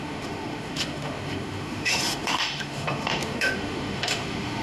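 A spoon clinking and scraping against a stainless steel cooking pot while scooping broth from it. The sharp clinks come in a cluster from about two seconds in to just past four seconds.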